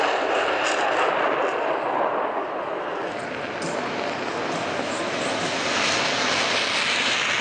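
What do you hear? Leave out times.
Panavia Tornado GR4's two RB199 afterburning turbofans at full reheat on takeoff and climb-out, a loud continuous jet rush.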